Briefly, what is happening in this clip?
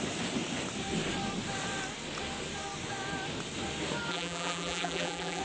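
High-pressure water jet from a coin-operated car wash lance spraying a car's bodywork: a loud, steady hiss.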